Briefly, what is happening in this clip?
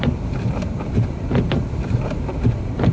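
Car driving through deep snow, heard from inside the cabin: a steady low rumble with frequent irregular knocks and thumps.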